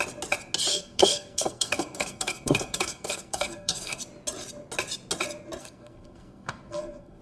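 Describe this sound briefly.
Wire balloon whisk clinking and scraping against the side of a stainless steel pot in quick, irregular strokes, mixing a condensed-milk mixture into whipped cream.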